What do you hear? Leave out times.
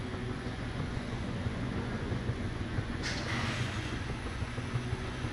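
Automated pot-washing machine running: conveyor belts, a brush roller and its electric gear motors give a steady mechanical hum.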